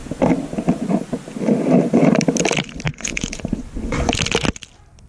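A camera knocking and scraping against the dirt and rock walls of a narrow hole as it is lowered and spins, with sharp knocks and a crunching rub among them. It goes nearly quiet for a moment about four and a half seconds in.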